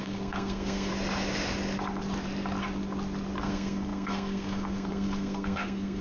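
Gloved hands kneading and mixing mashed green plantain with grated cheese on a wooden board: soft squishing and rubbing with light scattered taps, over a steady low hum.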